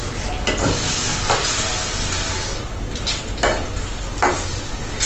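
Metal spatula stirring a thick prawn gravy in a stainless steel kadai: scattered clicks and scrapes of the spatula against the pan, coming more often in the second half.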